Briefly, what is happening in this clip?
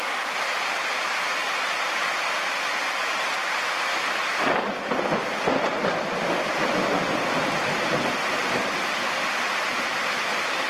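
Heavy monsoon rain pouring with a steady hiss.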